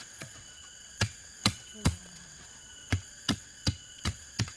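A blade chopping at a wooden stick to sharpen it into a pointed digging stick: about eight sharp chops at an uneven pace, coming quicker in the second half. Insects drone steadily underneath.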